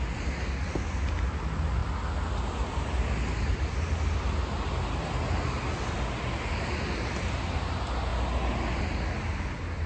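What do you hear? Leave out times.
Road traffic: motor vehicles passing.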